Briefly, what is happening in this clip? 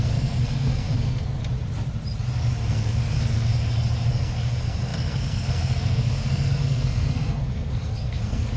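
Engine drone and road noise heard inside the cab of a moving truck.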